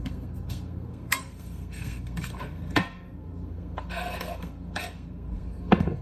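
A kitchen knife knocking sharply on a cutting board four or so times, a second or two apart, as fish fillet is cut up, with a short scrape in between. A steady low hum runs underneath.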